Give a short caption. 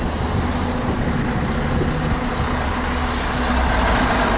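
Road traffic on a city street.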